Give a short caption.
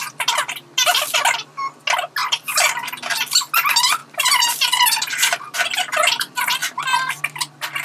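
Cardboard food boxes, plates and plastic packaging being slid around and set down on a wooden table: a busy run of short knocks, scrapes and rustles.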